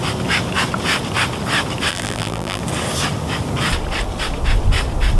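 Hand trigger spray bottle pumped rapidly, short squirts of mist at about four or five a second. A low rumble builds near the end.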